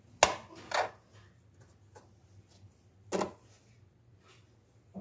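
Kitchen knife and hands working bread slices on a plastic cutting board while trimming off the crusts: a few short, sharp knocks, the loudest about half a second in, another about a second in, one at about three and a half seconds and a fainter one near the end.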